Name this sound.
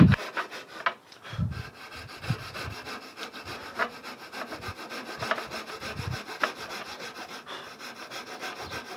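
coping saw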